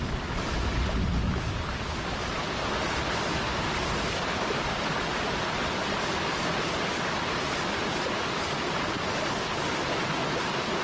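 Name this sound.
stream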